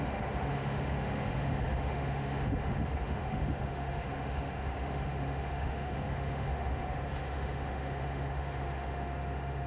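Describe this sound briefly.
Ford 5610 tractor's four-cylinder diesel engine running steadily while it pulls a Claas Rollant 46 round baler picking up hay.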